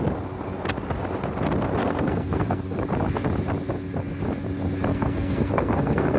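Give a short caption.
Motorboat under way: heavy wind buffeting the microphone over the steady drone of the boat's engine.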